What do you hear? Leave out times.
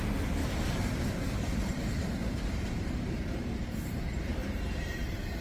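BNSF double-stack intermodal freight train rolling past: a steady rumble of steel wheels on the rails as the container well cars go by.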